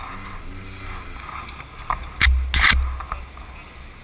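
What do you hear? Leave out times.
Racing go-karts heard muffled through a helmet-mounted action camera's housing: a dull steady engine rumble with hiss.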